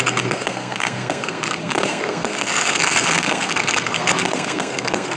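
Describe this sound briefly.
Aerial fireworks display.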